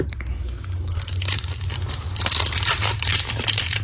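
Foil wrapper of a trading-card pack crinkling and tearing as it is opened, the crackling getting denser and louder about two and a half seconds in.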